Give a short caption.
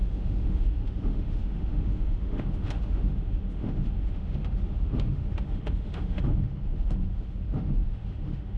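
Heavy rain striking the windshield and roof of an Acura MDX, heard from inside the cabin as many short sharp ticks, with the windshield wipers sweeping.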